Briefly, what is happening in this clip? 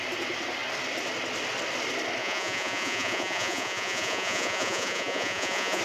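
Electric motor-driven wet grinder for idli and dosa batter, belt-driven, running as it grinds soaked rice fed into its steel hopper. A steady mechanical grinding noise that grows gradually louder.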